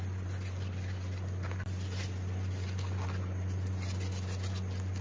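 A kitchen knife slicing through a crisp fried, breaded stuffed chicken roll on a wooden chopping board: a few faint crunches and taps of the blade. A steady low hum runs under it and is the loudest sound.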